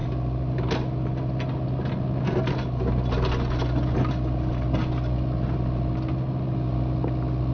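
Kubota U55-4 mini excavator digging a trench: its diesel engine runs at a steady working speed under hydraulic load. Scattered clicks and knocks come from the bucket working the soil.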